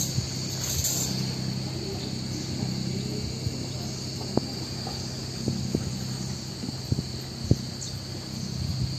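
Cicadas shrilling in a steady, unbroken chorus, with a few faint scattered clicks and knocks.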